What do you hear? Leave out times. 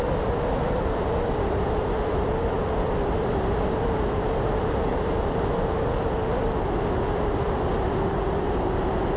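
Yamaha YZF-R6S sport bike's inline-four engine running at a steady cruise, heard from on board. Its note eases slowly lower.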